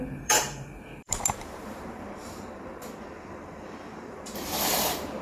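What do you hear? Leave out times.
Roller window blind being pulled up.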